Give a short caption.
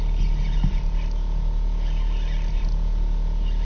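A fish being played from a kayak on a spinning rod and reel: a steady low rumble.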